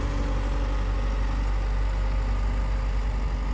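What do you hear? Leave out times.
Hyundai Robex 1300W wheeled excavator's diesel engine running steadily, with a deep rumble and a whine that drifts up and down in pitch.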